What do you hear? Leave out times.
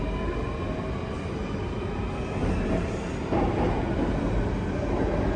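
Circle Line MRT train heard from inside the carriage while running through a tunnel: a steady rumble of wheels and running gear.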